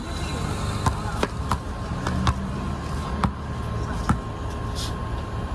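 Basketball bouncing on a concrete driveway: single sharp bounces, about one a second and unevenly spaced, over a steady low rumble.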